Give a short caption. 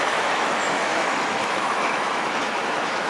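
Liebherr R 936 crawler excavator working: its diesel engine runs steadily under load.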